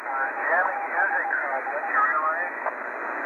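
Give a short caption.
Shortwave receiver's speaker tuned to 3840 kHz lower sideband.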